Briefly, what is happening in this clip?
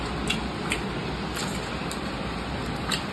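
Eating sounds.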